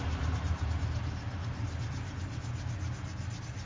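Palms rubbing together, rolling a softened lump of Cushion Grip thermoplastic denture adhesive into a thin rope: a steady, soft rubbing hiss that slowly grows quieter, over a low steady hum.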